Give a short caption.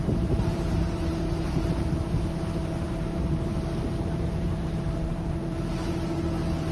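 Boat engine running steadily underway, heard from aboard: a constant-pitch drone over rushing water and wind noise.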